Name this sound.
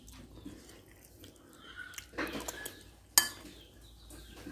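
cutlery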